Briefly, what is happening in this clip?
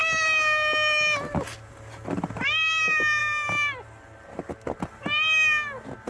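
Stray cat meowing to be fed.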